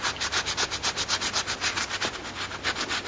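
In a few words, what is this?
rag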